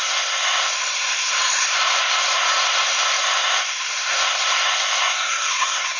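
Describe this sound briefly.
A few knocks and clicks of a wooden panel being handled on a table saw.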